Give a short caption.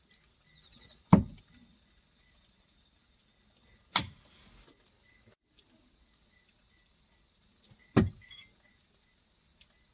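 Thrown knives striking a rain-soaked end-grain wooden target.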